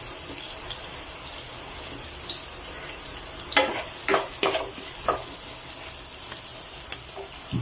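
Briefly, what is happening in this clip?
Sliced onion and garlic sizzling steadily in hot oil in a nonstick wok.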